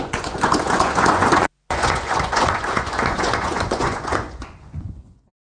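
Audience applauding, a dense patter of many hands clapping, with a short gap in the sound about two seconds in; the applause tails off and stops just before the end.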